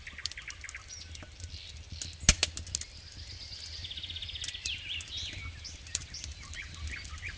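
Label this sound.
campfire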